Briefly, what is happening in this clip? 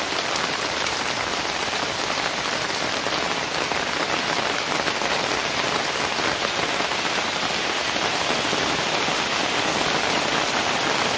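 Steady rain falling on a paved lane and the surfaces around it, an even hiss of many drops with no let-up.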